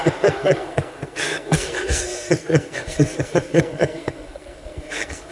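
Congregation laughing in short scattered bursts that die away over a few seconds.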